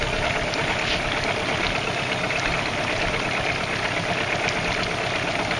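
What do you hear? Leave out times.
Boat's outboard motor idling steadily.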